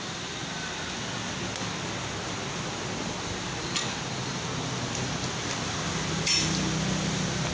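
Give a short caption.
Bench vise being tightened by hand.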